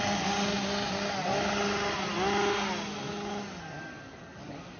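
A chainsaw engine running at high revs, held steady, with voices rising and falling in pitch over it; the engine cuts off about three and a half seconds in.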